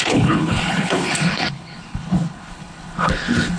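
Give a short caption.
A graphics card being handled and pushed into a PC case.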